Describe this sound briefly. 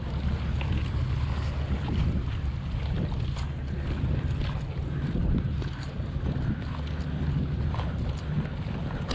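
Wind buffeting the microphone: a steady low rumble that runs on without a break.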